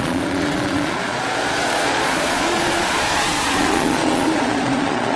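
Two drag race cars launching side by side at full throttle, a loud, steady engine roar whose pitch climbs and steps down several times as the cars shift gears.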